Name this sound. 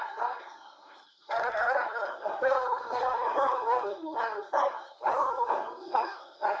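dog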